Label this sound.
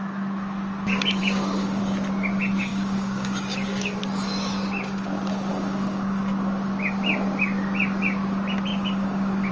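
duckling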